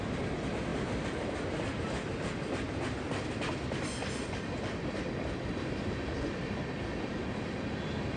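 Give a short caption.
Freight cars of a long mixed freight train rolling past: a steady rumble of steel wheels on rail.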